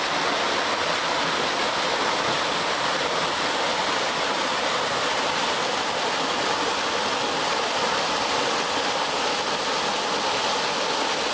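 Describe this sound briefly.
Small waterfall pouring off a rock face and splashing into a shallow pool: a steady rush of falling water.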